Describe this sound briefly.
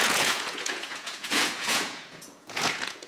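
Plastic grocery bags and food packaging rustling and crinkling, with knocks of items being handled and set down, as groceries are unpacked and put away in a refrigerator.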